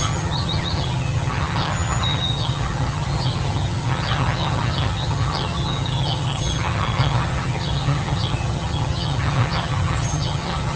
Soundscapes > Nature
24h ambiance pt-10 - 2025 04 16 18H00 - 20H37 Gergueil Greenhouse
MS, afternoon, weather, Mid-side, April, country-side, Cote-dor, windless, France, 2025, Rural, plastic, over-night, 21410, late, green-house, Night, raining, Zoom-H2N, Gergueil, rain-shower, H2N, rain, Bourgogne-Franche-Comte, field-recording